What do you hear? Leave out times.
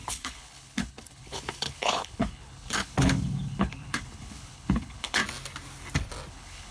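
Irregular handling clicks and knocks as a taped painting board is carried and set down.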